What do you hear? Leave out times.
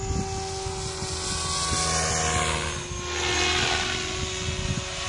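SAB Goblin 500 electric radio-controlled helicopter in flight: the whine of its motor and rotor blades, rising and falling in pitch as it manoeuvres overhead. A low, uneven rumble runs underneath.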